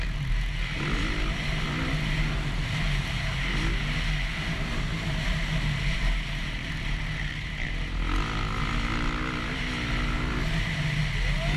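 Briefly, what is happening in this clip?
Dirt bike engine revving up and falling back again and again as it is ridden hard around a motocross track.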